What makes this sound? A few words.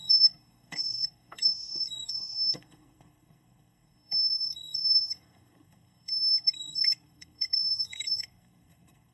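logic probe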